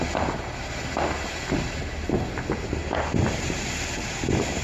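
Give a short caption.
Ground fountain firework spraying sparks: a steady hiss with scattered crackles and pops.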